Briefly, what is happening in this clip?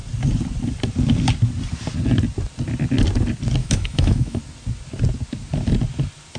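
Handling noise: irregular low rubbing and bumping with scattered small clicks, as the microphone is moved against fabric.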